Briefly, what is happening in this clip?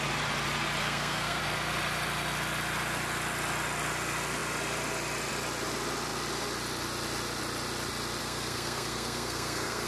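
BCS walk-behind rear-tine tiller's small single-cylinder gasoline engine running steadily under load as the tines churn up sod and soil.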